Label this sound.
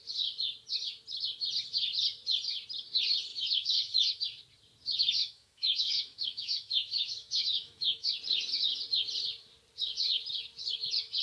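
bird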